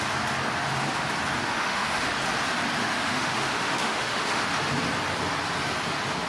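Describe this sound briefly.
Several model trains running under DCC control: a steady whirr of small electric motors and wheels rolling on the rails.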